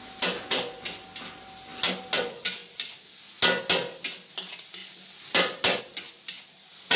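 A metal spatula clanks and scrapes against a large steel wok as fried rice is tossed, in quick clusters of two or three strikes. A light sizzle runs underneath.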